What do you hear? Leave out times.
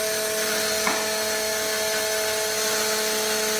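CNC router spindle running steadily as its quarter-inch bit cuts 1/8-inch 5052 aluminium sheet, a steady hum of several held tones. Several short sharp ticks break through it at intervals.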